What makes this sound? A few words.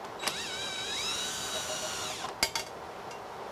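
cordless drill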